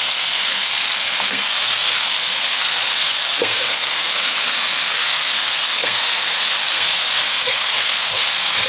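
Stir-fry of rice noodles, beef and bean sprouts sizzling steadily in a Sunbeam Duraceramic electric frypan as it is tossed with two wooden spatulas, with a few light knocks of the spatulas against the pan.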